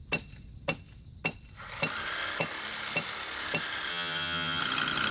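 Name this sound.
hammer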